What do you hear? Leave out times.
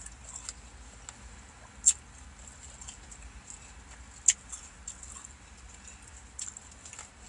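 Plastic fork clicking and scraping in a plastic salad container.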